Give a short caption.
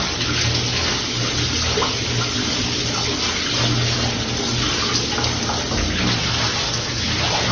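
Handheld shower sprayer running steadily into a bathtub, the spray splashing into standing dirty water.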